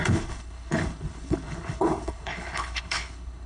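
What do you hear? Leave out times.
Dishes clinking and knocking in scattered clusters of sharp strikes as plates and bowls are set down and stacked on a cabinet shelf and wire plate rack.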